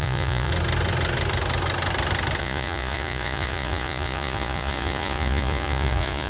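Mercedes-Benz ML 250's 2.1-litre four-cylinder turbodiesel idling steadily, heard over the open engine bay; a sound the seller calls very smooth.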